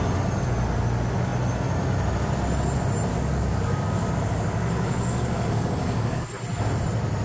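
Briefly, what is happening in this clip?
Water-taxi canal boat's engine running loud and steady under way, with water rushing past the hull.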